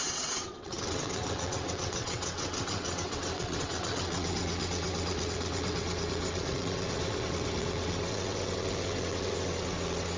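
Gravely garden tractor engine cranked briefly by its starter on choke, catching about half a second in and then running steadily.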